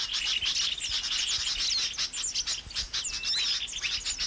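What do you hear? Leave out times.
A dense, noisy chorus of many small songbirds chirping and twittering at once, with sooty-headed bulbul calls in the mix: a lure recording for trapping small birds.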